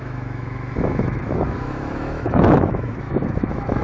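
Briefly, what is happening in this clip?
Suzuki GSX-R125's single-cylinder four-stroke engine idling steadily at a standstill.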